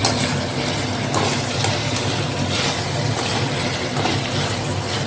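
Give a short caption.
Sliced mushrooms and vegetables sizzling as they are stir-fried in a steel pan, with a few clicks of a slotted spoon against the pan as they are stirred, over a steady low hum.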